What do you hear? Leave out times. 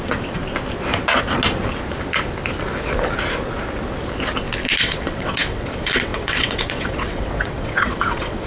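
A person chewing Thai papaya salad close to the microphone, with irregular sharp crunches and clicks.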